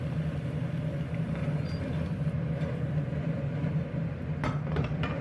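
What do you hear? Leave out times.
Spatula and dishes clinking a few times on a ceramic plate over a steady low kitchen hum.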